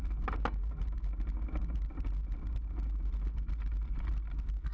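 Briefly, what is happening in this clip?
Heavy wind buffeting and vibration rumble on a handlebar-mounted camera of a mountain bike riding a bumpy dirt single track, with occasional sharp knocks and rattles from the bike going over roots and bumps.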